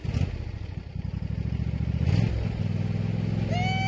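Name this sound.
lawn mower, gunshots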